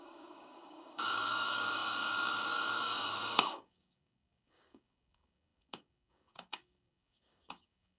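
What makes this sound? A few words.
milling machine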